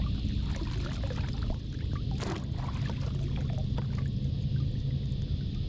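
Water splashing, trickling and dripping as a mesh crab trap is dunked and lifted in river water to rinse the mud off, with a steady high hiss behind.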